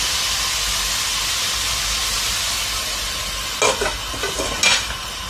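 Steady hiss of water boiling under the lid of a pan steaming a plate of beancurd mixture. Two sharp clicks about a second apart come a little past the middle, the second the louder.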